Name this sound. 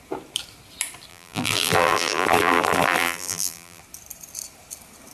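knives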